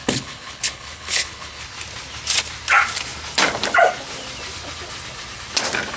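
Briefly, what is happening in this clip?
Bamboo being chopped and split with a large knife: a string of sharp, irregular knocks.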